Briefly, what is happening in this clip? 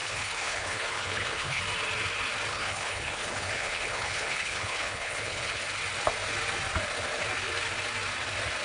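Chicken pieces sizzling steadily in a nonstick frying pan while being stirred with a wooden spatula. The spatula knocks against the pan now and then.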